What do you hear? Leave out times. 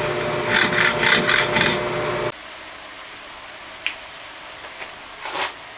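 Hand hacksaw cutting through the parting groove of a metal valve blank spinning in a lathe chuck.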